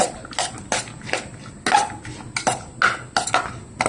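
A spoon mixing sliced onion, tomato and chillies in a bowl: about ten irregular clicks and scrapes of the spoon against the bowl, the loudest about three seconds in.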